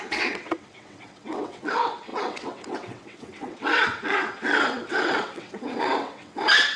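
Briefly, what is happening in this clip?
Australian Terriers yipping and whining in short bursts, several times over.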